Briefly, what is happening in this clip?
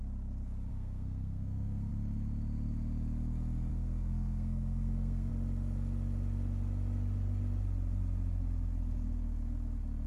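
BMW R1250 GS boxer twin engine running under way. Its note rises and falls with the throttle.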